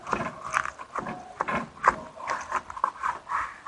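Large chef's knife sawing back and forth through a rack of smoked, sauce-glazed pork ribs on a wooden cutting board: rough scraping, crunching strokes, about two or three a second, as the blade works through the crust.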